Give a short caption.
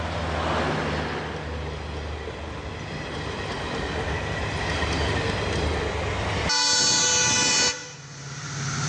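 A diesel locomotive hauling a passenger train approaches.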